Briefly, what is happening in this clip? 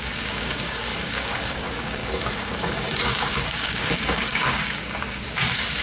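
Gochujang lettuce pancakes with ground pork sizzling steadily in oil in a multi-well nonstick frying pan, with a few sharp clicks and scrapes as a nylon turner and wooden spatula flip them.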